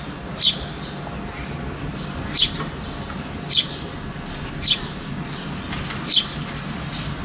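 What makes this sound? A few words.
bird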